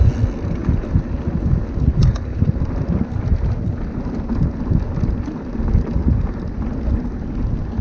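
Wind rushing over the microphone and the rumble of a mountain bike rolling over a dirt trail, with a couple of brief clicks about two seconds in.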